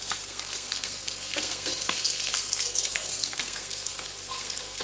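Buckwheat-flour and Maggi pakoras deep-frying in hot oil, a steady crackling sizzle, with a few light knocks of a metal spoon against the pan as they are turned over.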